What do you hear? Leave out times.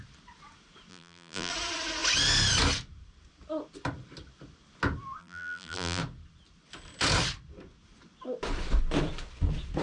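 Wooden boards knocking and thunking as they are handled and fitted together, with scattered loud knocks and a few quick runs of short hits.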